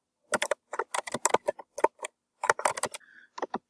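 Computer keyboard typing in several quick bursts of keystrokes with short pauses between.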